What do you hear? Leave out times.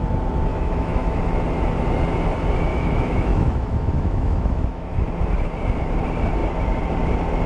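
Yamaha Tracer 9 GT's three-cylinder engine running at a steady cruise, with the rush of wind over a helmet-camera microphone.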